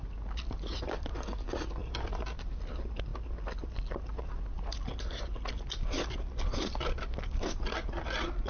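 Close-miked eating sounds: biting and chewing a grilled prawn, then slurping a mouthful of dark spicy noodles. The slurps and chews come thick and fast in the second half.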